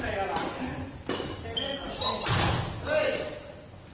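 Badminton racket hits on the shuttlecock and footfalls on a wooden gym floor during a rally: several sharp hits, the loudest about two and a half seconds in.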